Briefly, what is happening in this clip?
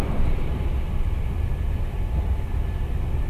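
Running noise of a Kintetsu 26000 series Sakura Liner electric limited express, heard inside the passenger cabin: a steady low rumble of wheels on rail.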